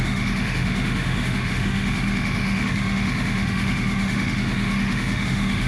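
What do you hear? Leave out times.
2008 Yamaha R1's inline-four engine running through an Akrapovic exhaust on a roller dyno, held at one steady speed with no revving, as it is mapped with a Rapid Bike module.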